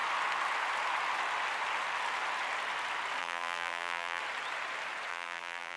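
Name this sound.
crowd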